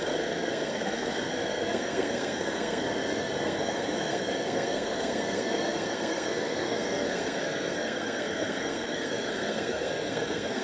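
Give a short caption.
Handheld gas blowtorch burning steadily, an even rushing hiss that stays constant throughout. The flame is heating silver powder and borax flux in a small crucible to melt it.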